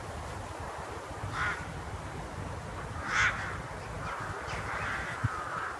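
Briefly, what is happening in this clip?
A flock of crows cawing in flight.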